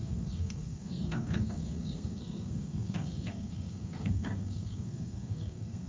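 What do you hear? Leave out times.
Small birds chirping in short, scattered calls over a steady low rumble, with a few light clicks of metal tongs on the barbecue grill grate.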